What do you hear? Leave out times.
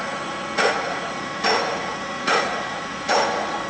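Electric hydraulic lift pump of a Linde K10 man-up order picker whining steadily while the cab rises up the mast.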